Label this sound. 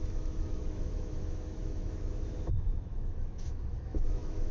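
sunroof motor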